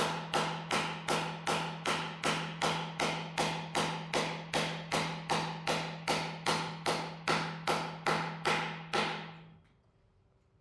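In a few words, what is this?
hammer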